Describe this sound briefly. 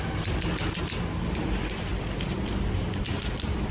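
Fine-mesh metal sieve being tapped and shaken by hand to sift cocoa powder and cake flour.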